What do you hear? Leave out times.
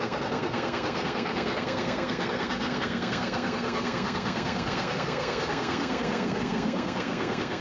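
Full-size steam train passing at speed.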